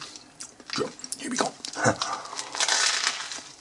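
Close-up chewing of a mouthful of döner in toasted sesame flatbread, with irregular crisp crunches of the crusty bread, loudest about three seconds in.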